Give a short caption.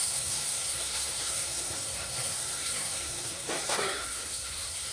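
Frying in a hot pan.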